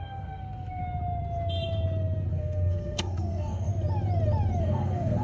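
Ahuja mobile PA amplifier siren sounding through its hooter (horn speaker) in its original built-in tones, with the sound-changing card switched off. First comes one long, slowly falling wail. About two and a half seconds in there is a click, and then a fast falling yelp that repeats about twice a second.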